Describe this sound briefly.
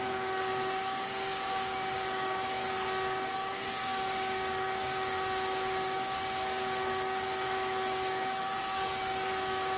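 CapSpray HVLP turbine sprayer running steadily with a constant whine of several fixed tones. Air hisses from the spray gun on top of it as the gun is worked.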